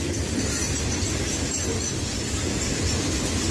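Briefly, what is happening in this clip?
Freight cars of a Florida East Coast Railway train rolling steadily past: steel wheels running on the rails with a dense, continuous clatter.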